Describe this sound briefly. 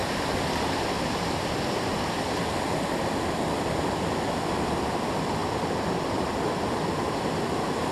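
Steady rush of flowing river water, an even noise that holds at one level throughout.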